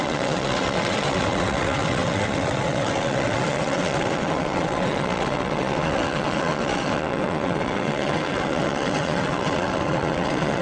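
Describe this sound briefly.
Boeing 747-8's four GEnx-2B turbofan engines running at taxi power, a loud steady jet engine noise that holds even throughout.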